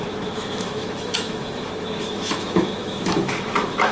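Low room tone with a few faint, short clicks and knocks of objects being handled on a towelled work table.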